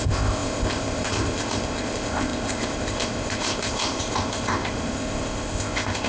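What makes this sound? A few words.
puppy claws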